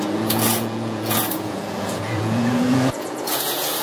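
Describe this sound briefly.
Hand-sanding body filler on a motorcycle fuel tank with sandpaper.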